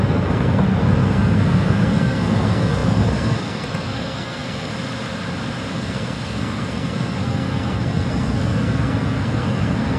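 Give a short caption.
Diesel engine of an Amtrak GE P42 Genesis locomotive running with the train standing, a steady low drone.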